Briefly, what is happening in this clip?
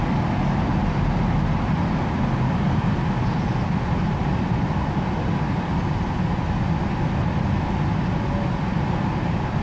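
Steady background noise: a low rumble with hiss and a faint steady hum, like distant traffic, with no distinct sounds standing out.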